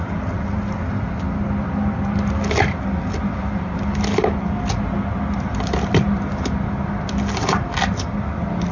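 A metal knife blade pressing into thick slime, each press giving a sharp pop or click about every second and a half, with faint crackles in between, over a steady low hum.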